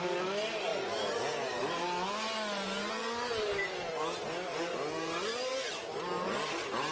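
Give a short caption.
Motors of several radio-controlled racing cars revving up and down together, their pitch rising and falling constantly as they race around a track.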